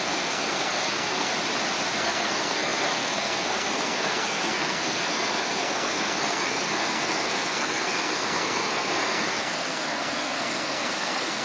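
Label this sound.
water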